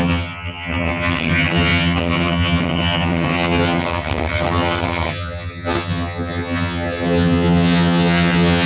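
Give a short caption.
Road noise of a car driving over a broken, potholed road: an uneven rumble that rises and falls, with a few sharp knocks as the wheels hit the holes.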